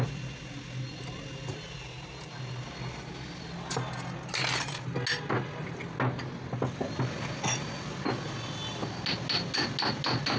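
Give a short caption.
A hammer striking steel parts again and again, each blow with a short metallic ring. There are a few scattered blows.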